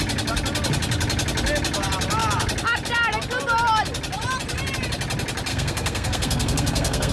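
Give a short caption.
Motorboat engine running steadily.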